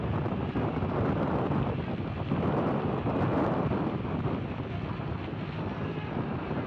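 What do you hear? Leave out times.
Wind buffeting the microphone and road noise from riding alongside racing horse-drawn tangas, with men shouting throughout.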